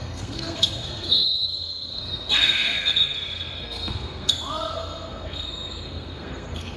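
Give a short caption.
Indoor basketball game on a hardwood gym floor: the ball bouncing, sneakers squeaking and players calling out in an echoing hall.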